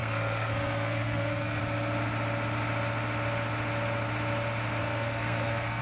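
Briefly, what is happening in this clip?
Caterpillar 3208 V8 diesel engine running steadily to drive the digger derrick's hydraulics while the boom telescopes in, with steady higher tones over the engine's drone.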